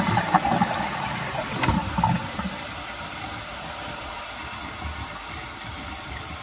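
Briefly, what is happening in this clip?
Toilet tank refilling through a new fill valve.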